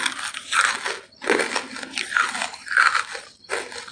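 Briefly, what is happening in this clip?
Close-miked chewing of dry hardwood charcoal.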